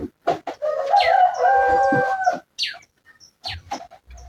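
A rooster crowing once, about a second in: one call of about a second and a half that drops from a high onset into a held note. A few short clicks sound around it.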